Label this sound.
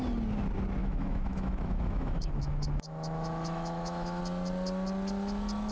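car engine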